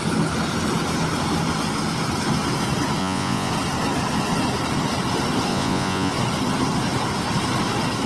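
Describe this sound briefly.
Engine-driven corn sheller with a blower, running steadily under load: a loud, even mechanical noise that does not let up.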